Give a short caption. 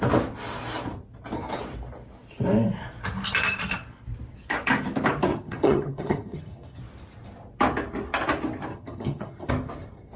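Hands fitting plastic light-fixture parts and a cylindrical diffuser cover onto a medicine cabinet's side light: irregular scrapes, rubbing, clicks and knocks.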